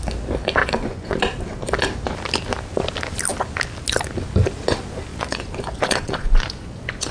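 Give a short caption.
A person chewing and biting chocolate brownie and chocolate ice cream, with many short, irregular mouth clicks and smacks.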